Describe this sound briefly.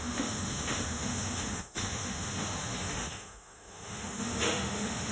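Water running steadily from a faucet into a stainless steel sink compartment, a continuous splashing hiss that drops out briefly a couple of times, with a few light knocks.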